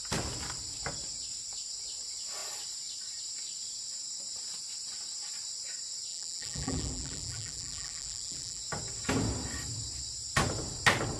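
Wooden boards knocking and scraping as they are set against a timber wall frame: a couple of knocks near the start, then a quiet stretch, then irregular knocks from about halfway through. A steady, high insect chorus of crickets runs underneath.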